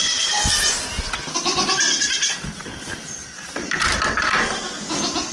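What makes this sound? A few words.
goat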